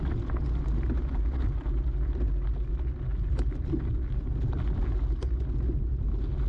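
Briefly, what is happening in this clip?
Mountain bike rolling along a dirt trail: a steady low rumble of tyres and wind on the riding camera's microphone, with occasional sharp clicks and rattles from the bike over rough ground.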